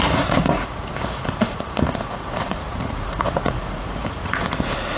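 Paper instruction leaflet crackling and rustling as it is handled and turned over, with a few sharp crackles in the first second, then only faint scattered ticks.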